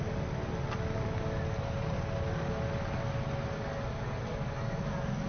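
Motorcycle engine running steadily while riding, with a low rumble and wind buffeting the microphone.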